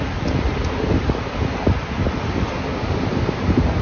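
Wind buffeting the microphone over the steady rush of ocean surf breaking on a beach.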